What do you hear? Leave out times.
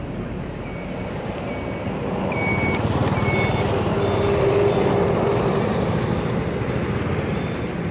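Steady road noise of a vehicle moving along a highway: engine, tyres and rushing air.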